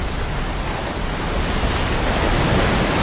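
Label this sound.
waves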